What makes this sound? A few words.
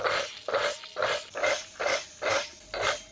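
pressure washer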